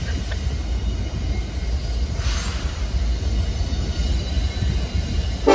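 Diesel locomotive approaching with a steady low rumble. Near the end its air horn sounds suddenly, a loud chord of several tones.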